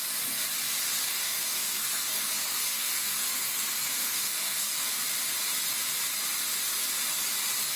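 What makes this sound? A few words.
coolant spray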